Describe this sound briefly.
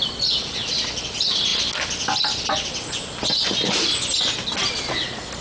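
Small garden birds chirping and singing, with a few sharp knocks and clinks of a steel mounting beam being handled and set down on a wooden table.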